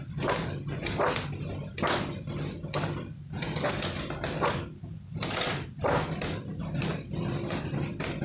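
Heavy coated-paper pages of a large photo album being turned one after another: a faint swish or flap with each page, about one or two a second, two of them louder flips, one a quarter of the way in and one past the middle.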